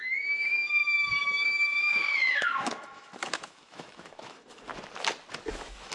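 Bull elk bugling: a rising whistle held high and steady for about two seconds, then sliding sharply down in pitch about two and a half seconds in. Footsteps rustling through brush and dead branches follow.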